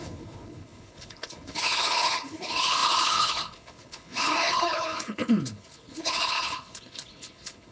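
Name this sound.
lamb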